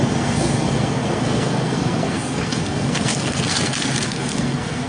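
Steady low hum of a motor running, like a vehicle engine idling, with a spell of crackly dry-leaf rustling in the middle.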